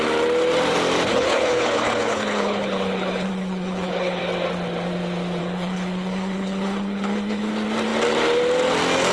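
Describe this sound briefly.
Porsche 996 Turbo's twin-turbocharged flat-six engine heard from inside the cabin at speed, its pitch rising and falling several times as the driver accelerates and lifts through corners.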